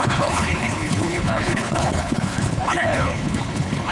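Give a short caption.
Players shouting short calls to each other during an eight-a-side football match, several times, over running footsteps and the knock of the ball being kicked on artificial turf.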